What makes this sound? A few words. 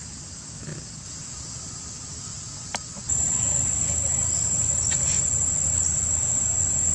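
insect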